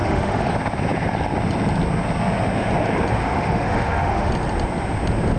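Firefighting helicopter flying low nearby, its rotor and engine noise a steady, loud rumble.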